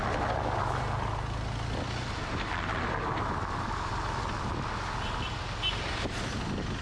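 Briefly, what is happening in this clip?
BMW R1200GS flat-twin engine running at low city-traffic speeds, mixed with a heavy, steady low rumble of wind on the camera microphone.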